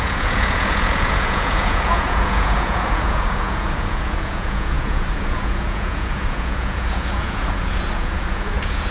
Standing by river bridge opposite car park
Newton Abbot, Devon, UK